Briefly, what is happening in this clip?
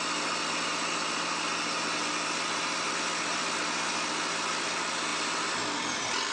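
Isuzu 4JB1 four-cylinder diesel engine running on a bench stand, revved up and let back down a few times between spells of steady running.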